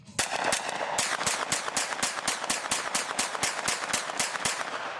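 Kel-Tec Sub-2000 .40 S&W semi-automatic carbine fired in rapid succession as fast as the trigger can be pulled, about five shots a second. It feeds from a 31-round Glock 22 magazine. The string starts about half a second in and pauses briefly near the end.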